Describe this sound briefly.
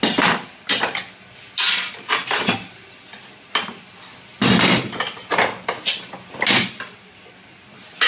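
Hacksaw cutting off the protruding ends of 6mm roofing bolts held in a bench vise, with quick, even back-and-forth strokes.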